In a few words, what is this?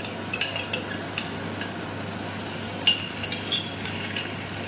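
frying pan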